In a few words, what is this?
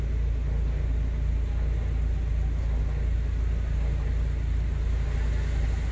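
diesel engine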